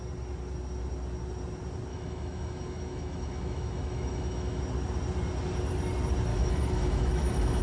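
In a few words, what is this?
train horn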